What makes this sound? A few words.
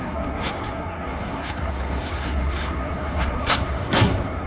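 baking tray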